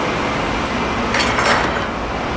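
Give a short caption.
A steady mechanical hum.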